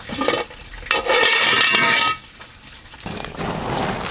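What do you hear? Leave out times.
Water running steadily, with the rustle and patter of chopped vegetables and bran being spread and mixed by hand on a woven bamboo tray.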